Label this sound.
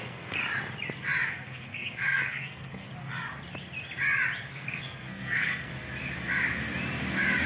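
bird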